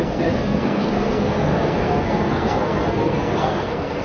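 Munich U-Bahn train in an underground station: a steady rumble with a low hum, amid the noise of a busy platform.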